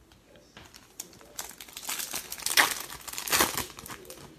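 Baseball card pack wrapper crinkling as it is worked open by hand. The crackling builds about a third of the way in and peaks twice before trailing off near the end.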